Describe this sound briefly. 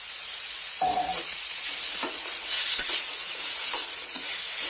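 Shredded cabbage and capsicum sizzling in hot oil in a steel pan as a spatula stirs them, scraping and knocking against the pan.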